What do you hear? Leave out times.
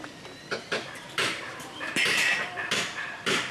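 Tool blows on wood: a few light, irregular taps.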